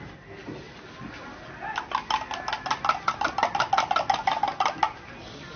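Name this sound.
spoon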